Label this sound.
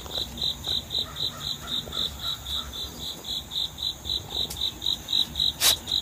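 insect chirping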